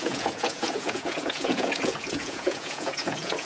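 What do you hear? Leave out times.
Several calves sucking milk from the teats of a multi-teat calf feeder: a continuous fast slurping and clicking.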